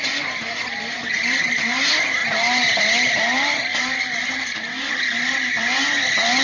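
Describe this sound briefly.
Drifting car's tyres squealing in a long, steady, high squeal while its engine revs rise and fall over and over under throttle.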